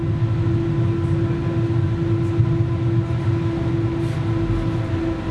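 71-911EM 'Lvyonok' tram running along snow-covered rails, heard from inside the cab: a steady hum over a low rumble of the wheels.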